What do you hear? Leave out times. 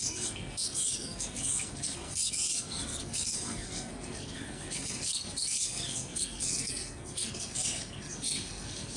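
A flock of lovebirds chattering: high, shrill chirps in quick, irregular clusters, over a steady low background hum.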